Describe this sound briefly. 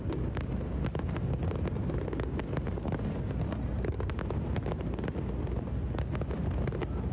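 Aerial fireworks shells bursting in quick succession: a loud, continuous low rumble with many sharp crackles.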